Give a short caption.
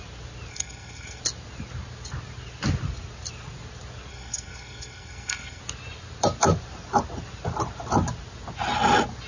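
Light metal clicks and taps as a canister backpacking stove is handled and screwed onto its gas canister.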